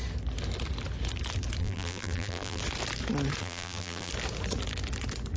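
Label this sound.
packaging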